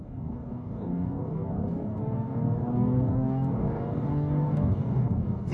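BMW F80 M3 Competition's 3-litre twin-turbo straight-six with sports exhaust, heard from inside the cabin under hard acceleration: a low drone whose pitch rises slowly and that just gets louder. It is the note that is 'not really that great' despite the sports exhaust.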